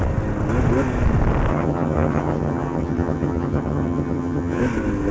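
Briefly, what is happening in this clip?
Twin-cylinder two-stroke engine from a 1979 Arctic Cat El Tigre 5000 snowmobile, powering a go-kart and revving up and down again and again as it is driven.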